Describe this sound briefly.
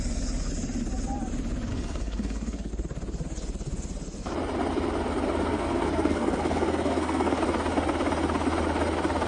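Military helicopter running close by: a steady rotor and engine noise with a fast rotor beat.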